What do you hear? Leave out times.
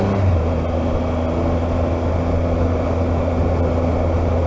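Triumph Explorer motorcycle engine running under steady wind noise.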